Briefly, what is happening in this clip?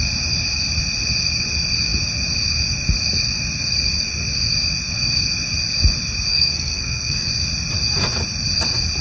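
Steady high-pitched chirring of night insects.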